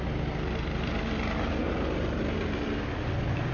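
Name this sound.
engine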